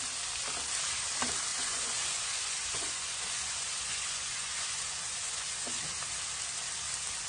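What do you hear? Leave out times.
Food sizzling steadily in hot oil in a pan.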